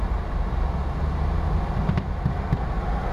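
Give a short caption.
Steady low road and engine rumble of a car in freeway traffic, heard from inside the cabin. A few faint thumps from distant fireworks bursting come through it.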